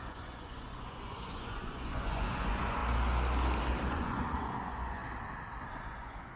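A car passing by on a city street, its noise swelling to a peak about two and a half seconds in and then fading, over a steady low traffic rumble.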